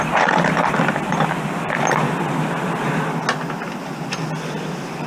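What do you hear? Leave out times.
Loose steel screwdriver bits and sockets clinking and rattling against each other in a plastic tray as they are picked through, in irregular bursts with pauses between.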